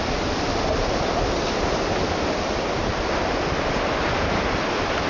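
Steady, even rushing hiss of white noise, with no tone or rhythm in it.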